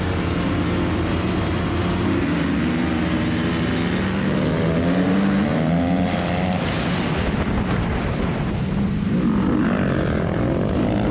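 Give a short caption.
Honda CRF250R's single-cylinder four-stroke engine under hard acceleration, revving up and dropping back over and over as it shifts through the gears.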